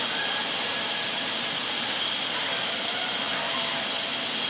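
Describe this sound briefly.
Steady hiss of a car-body paint spray booth, with robotic spray guns atomising paint over moving air, and a faint steady high whine running through it.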